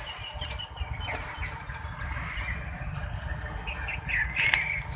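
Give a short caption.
Birds chirping on and off, short scattered calls, over a faint low rumble.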